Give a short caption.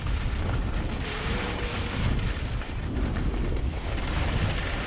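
Wind buffeting an action camera's microphone during a ski run, a heavy steady rumble mixed with the hiss of skis sliding on snow.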